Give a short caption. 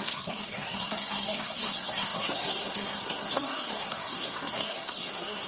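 Water poured from a plastic watering can into a potted plant's soil.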